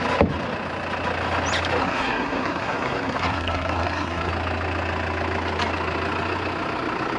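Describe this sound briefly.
Farm tractor diesel engine running at a steady low speed.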